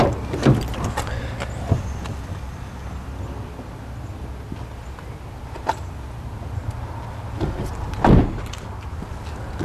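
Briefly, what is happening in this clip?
A 2011 Nissan Leaf's front door being worked: handle and latch clicks as it opens, a few scattered knocks and clicks.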